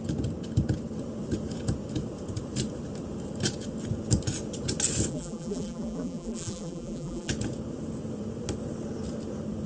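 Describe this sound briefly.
A kitten's claws and teeth scratching and catching on a corrugated cardboard scratcher.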